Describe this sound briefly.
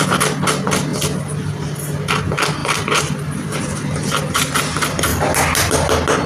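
Metal spoon tapping on the crisp fried crust of bhaja puli pastries: scattered light taps.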